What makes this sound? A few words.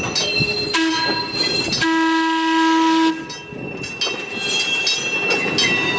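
electric locomotive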